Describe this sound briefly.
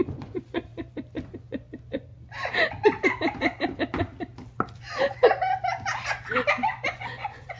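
People laughing hard in bursts of giggles and belly laughs, over a faint steady low hum.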